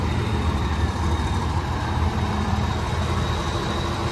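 Diesel engines of farm tractors, a red Massey Ferguson and a blue Landini closest, running with a steady low rumble as they wait and creep along in a line.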